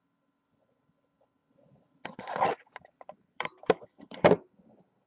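Handling noise as the camera is picked up, moved and set down on fabric: a couple of quiet seconds, then rustling with several sharp knocks and bumps, the loudest two about three and a half and four and a half seconds in.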